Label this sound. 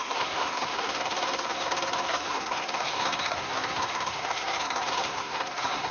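diesel engine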